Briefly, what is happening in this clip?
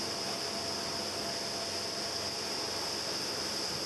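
Motorboat under way at speed.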